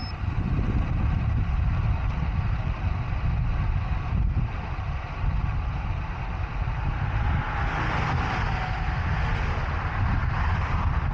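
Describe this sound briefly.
Motor traffic passing on a busy highway, heard from a moving bicycle, with steady wind rumble on the camera's microphone.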